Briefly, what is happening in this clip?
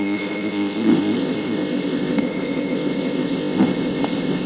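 Electric buzz of a neon sign.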